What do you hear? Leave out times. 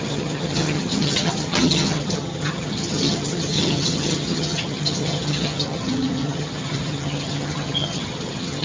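Shower running: a steady hiss of spraying water.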